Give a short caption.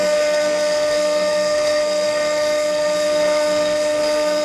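Tubular centrifuge running at steady speed: a constant high-pitched whine over a motor hum, with no change in pitch.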